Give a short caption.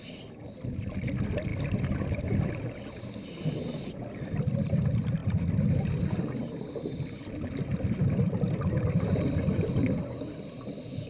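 A scuba diver breathing through a regulator, heard underwater through the camera housing.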